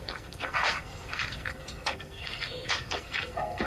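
A man eating noisily from a bowl with a spoon: close chewing and mouth sounds in short, irregular bursts.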